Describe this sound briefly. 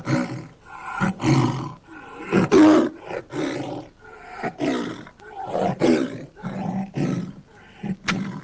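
Tiger snarling and roaring in short repeated bursts.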